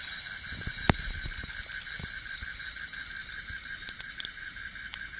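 Night chorus of frogs and insects: a fast, even pulsing call over a thin high hiss that slowly fades. A sharp click about a second in, and three short high ticks a little after 4 seconds.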